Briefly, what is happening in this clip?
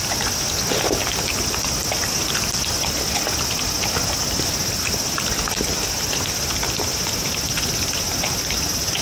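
A dog licking and chewing soft food off a wooden board.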